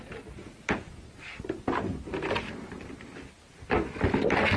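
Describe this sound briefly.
A cat moving in a cardboard box on carpet.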